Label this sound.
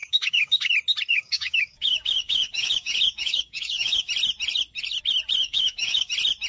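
bulbul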